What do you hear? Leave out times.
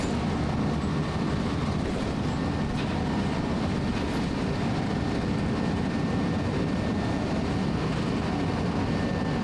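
Blue Bird CS transit bus heard from inside the cabin while underway: its Cummins ISC diesel engine running and road noise. The low engine note steps up and down a few times.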